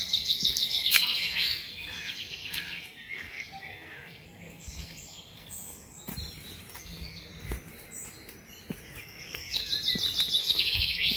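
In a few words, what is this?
bird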